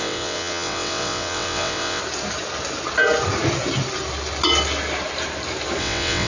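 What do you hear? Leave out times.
A spatula stirring mutton pieces in a stainless steel pot, knocking against the pot in a few ringing clinks.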